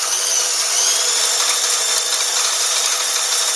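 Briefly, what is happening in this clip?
Sears Kenmore sewing machine running at speed, sewing a reverse-cycle stretch stitch that feeds the fabric forward and back. Its motor gives a high whine that wavers in pitch.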